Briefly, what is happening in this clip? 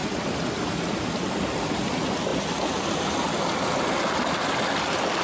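Shallow rocky stream rushing and splashing over boulders and small cascades, close to the microphone.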